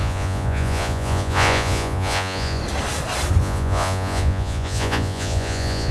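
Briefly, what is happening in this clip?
Dishes and utensils being scrubbed by hand: irregular soft rubbing strokes.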